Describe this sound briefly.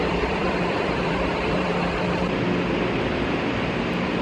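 Steady hum and rushing noise of a Haramain high-speed train standing at a station platform, with a constant low drone.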